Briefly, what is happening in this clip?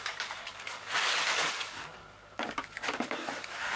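Brown kraft packing paper crumpling and rustling as it is pulled out of a cardboard box.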